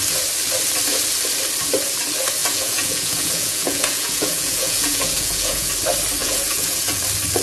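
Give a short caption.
Sliced onions sautéing and sizzling in hot oil in a stainless steel pan, with a steady hiss, while a metal spoon stirs them, scraping and clicking against the pan now and then.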